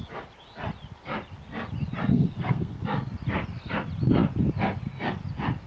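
Southern S15 class two-cylinder 4-6-0 steam locomotive working a goods train, its exhaust beating in steady, even chuffs about two a second. Irregular low rumbles of wind buffeting the microphone run underneath.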